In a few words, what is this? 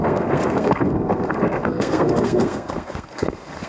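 paintball marker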